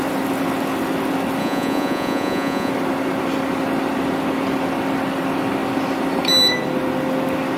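Electric cooktop humming steadily under a pan. About six and a half seconds in there is a single short beep, after which the hum shifts slightly in pitch, as when the cooker's power setting is changed.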